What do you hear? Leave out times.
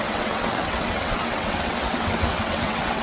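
Rushing water of a mountain river cascading over rocks into pools.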